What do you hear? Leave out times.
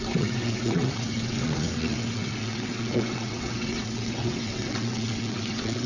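Cold tap water running into a steel bowl in a stainless steel sink while hands knead and rinse boiled goat meat, with a few soft knocks and splashes.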